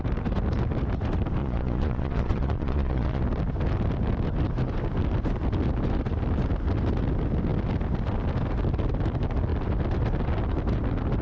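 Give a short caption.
Steady heavy wind buffeting on the microphone in a 2019 Mazda MX-5 Miata driving at track speed with its top down, with the car's engine and road noise running underneath.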